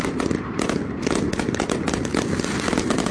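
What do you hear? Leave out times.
Firework cakes firing together in a finale barrage: a dense, unbroken rapid run of bangs and crackle.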